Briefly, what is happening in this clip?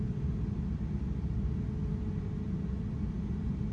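Steady low rumble inside the cabin of an Airbus A350-900, its Rolls-Royce Trent XWB engines at low power as the aircraft taxis, with a steady mid-pitched hum running through it and no change in level.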